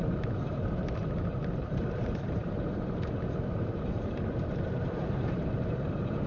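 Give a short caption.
Steady cab noise of a MAN concrete mixer truck driving along: engine drone and road noise, even throughout.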